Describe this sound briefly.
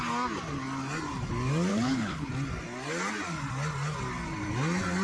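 Snowmobile engine revving up and down again and again as the throttle is worked.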